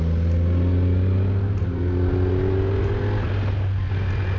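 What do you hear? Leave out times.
Kawasaki Z900 inline-four motorcycle engine heard from the rider's seat, running steadily on the road.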